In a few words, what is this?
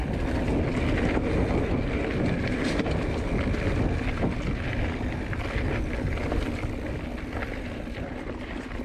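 mountain bike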